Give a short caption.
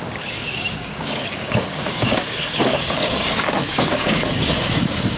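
Radio-controlled monster trucks racing on a dirt track: a steady high whine of electric motors and gears with tires churning dirt, and scattered sharp knocks as the trucks hit ramps and obstacles.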